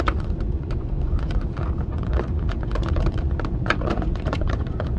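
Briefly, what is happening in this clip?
Thin clear plastic blister packaging crinkling and crackling under the hands, with irregular sharp clicks, as a toy figure is worked free of its tray. A low steady hum runs underneath.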